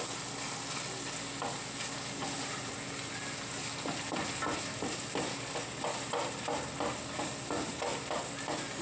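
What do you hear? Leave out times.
Ground pork sausage sizzling as it browns in a frying pan, with a steady hiss.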